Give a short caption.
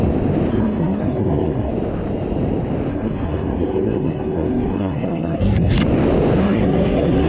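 Wind buffeting a paraglider pilot's camera microphone in flight: a loud, steady, low rumble.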